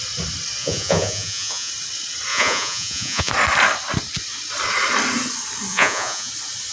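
Dishes and cookware being handled: a few light clicks and knocks with soft rustling, the sharpest click about five and a half seconds in.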